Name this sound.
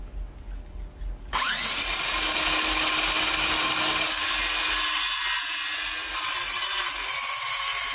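circular saw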